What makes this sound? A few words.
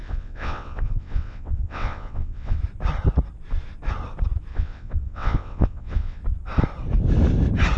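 breathing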